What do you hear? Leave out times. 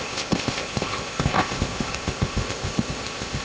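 Hoofbeats of a ridden pony hunter on soft arena sand: a run of soft thuds.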